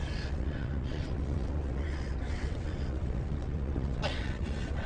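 Inside a moving car: a steady low rumble of engine and road noise, with a few short sharp sounds about three and a half seconds in and near the end.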